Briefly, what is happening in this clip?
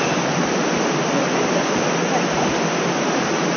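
Steady, even rushing noise of the outdoors, unchanging throughout, with a faint thin high whine running through it.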